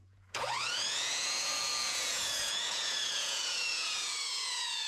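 Chicago Electric sliding compound miter saw switched on about half a second in, its motor whine rising quickly as the blade spins up. The whine then holds with its pitch sinking slowly as the blade cuts through a 2x4.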